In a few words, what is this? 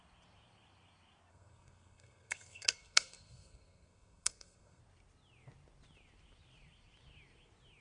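air rifle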